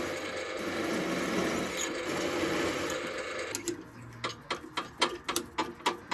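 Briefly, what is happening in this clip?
Drill press running.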